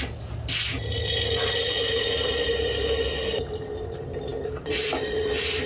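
Hand pump sucking power steering fluid out of the reservoir: short hissing strokes, then a longer sucking draw of fluid and air through the tube with a steady tone in it, and a few more short strokes near the end.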